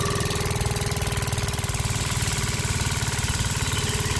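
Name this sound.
small motor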